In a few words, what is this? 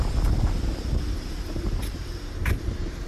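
wind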